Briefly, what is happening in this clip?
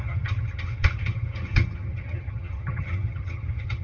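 Sportfishing boat at sea: an unsteady low rumble from wind buffeting the microphone, with scattered irregular knocks and clicks.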